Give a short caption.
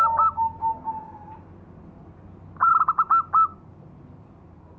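Zebra dove (perkutut) cooing.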